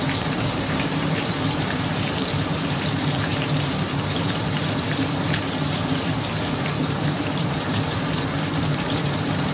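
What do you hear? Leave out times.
Pieces of hairtail fish frying in hot oil in a pan: a steady sizzle with small crackles scattered through it.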